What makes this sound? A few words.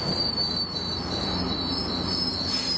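train wheels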